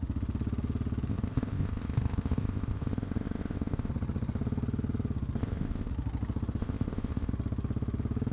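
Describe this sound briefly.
Sport ATV engine running under way, its revs rising and falling with the throttle, with occasional knocks and rattles as it rides over rough ground.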